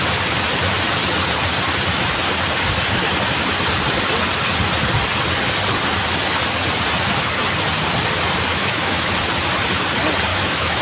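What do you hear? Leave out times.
Steady rushing of water flowing in a small irrigation ditch.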